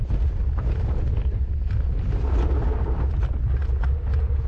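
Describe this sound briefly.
Mountain bike rattling and clattering over rough, rocky ground on a fast descent, with heavy wind rumble on the camera microphone.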